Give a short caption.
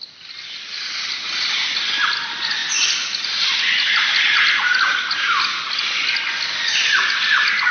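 A faint, high, rapidly pulsing insect trill.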